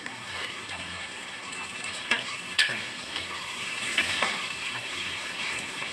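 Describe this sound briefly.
Minced meat and sliced onions sizzling in hot oil in a pot, a steady hiss.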